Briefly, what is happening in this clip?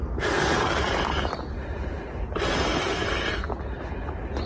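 A man blowing up an inflatable sleeping pad by mouth.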